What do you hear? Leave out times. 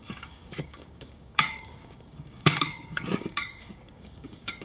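Metal tire levers clinking against the spoked wheel rim as the bead of a worn Continental TKC-80 rear tire is levered off.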